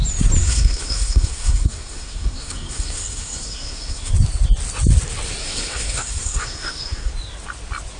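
White domestic duck quacking in short calls, several in quick succession past the middle, over a low rumble of wind.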